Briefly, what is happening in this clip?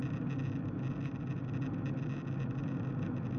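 Steady cabin noise of a jet airliner in cruise, heard from a window seat: an even, deep drone of the engines and rushing air that does not change.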